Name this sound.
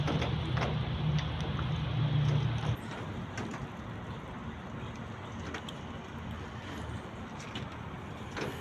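engine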